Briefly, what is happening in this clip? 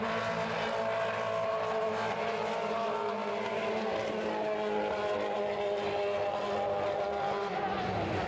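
IRL IndyCar racing engines running at speed on the track, a steady loud drone whose pitch drifts slowly up and down.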